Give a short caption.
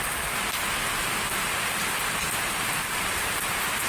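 Heavy rain falling steadily: a dense, even hiss, with faint scattered ticks of drops.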